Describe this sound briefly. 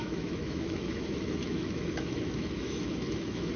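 Food frying in a pan on the stove: a steady sizzle over a low, constant rushing noise, with a few light clicks of a utensil.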